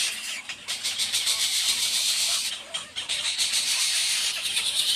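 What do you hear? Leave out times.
Egret nestlings calling to be fed.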